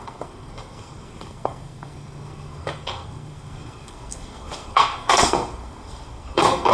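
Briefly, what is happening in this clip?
Light scattered clicks from wiring connectors being handled at the motorcycle's front end.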